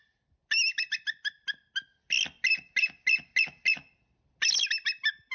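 An animal calling in three bursts, each a quick run of about half a dozen short, sharp, high pitched notes. The bursts are separated by brief pauses, and the last ends about half a second before the end.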